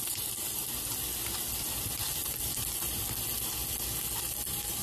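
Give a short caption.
Mustard seeds, cumin and split urad dal frying in hot ghee in a pan, a soft steady sizzle with occasional sharp pops: the tempering for curd rice.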